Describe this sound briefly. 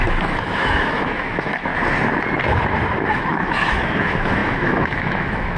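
Ice hockey play heard from a helmet-mounted camera: skate blades scraping and carving on the ice, sticks and puck clacking, and indistinct players' voices, with wind and rustle on the microphone.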